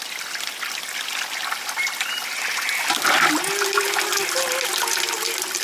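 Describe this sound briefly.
Water being poured and splashed in uneven spells.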